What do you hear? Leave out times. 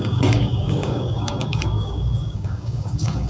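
A whiteboard marker being handled, giving a few sharp clicks and light taps.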